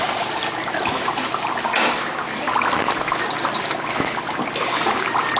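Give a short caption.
Dry ice bubbling in a mug of hot water, a steady watery churning.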